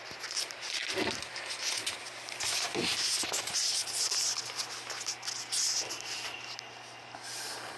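Close handling noise: irregular rustling, scraping and light knocks as the phone is moved in close and a hand rubs the scaly head of a pet alligator, with one sharper click about three seconds in.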